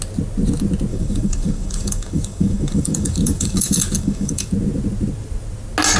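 Grand Seiko 6146-8000's stainless steel screw-down caseback being turned off by hand: a run of small ticks and scrapes of metal under fingertips. About six seconds in it comes free with a sharp metallic clink and a brief ringing.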